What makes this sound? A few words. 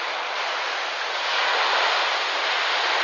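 ocean waves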